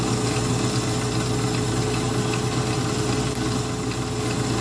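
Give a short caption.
South Bend 9-inch lathe running under power, a steel shaft spinning in the four-jaw chuck while the tool takes a light skim cut, with a steady mechanical hum.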